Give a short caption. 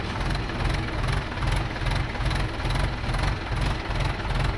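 Farm tractor's diesel engine running steadily during field levelling work, heard from the driver's seat beside the exhaust stack, with an even, rapid pulse.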